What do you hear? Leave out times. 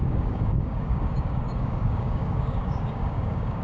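Wind buffeting the camera microphone: a loud, uneven low rumble that swells and dips.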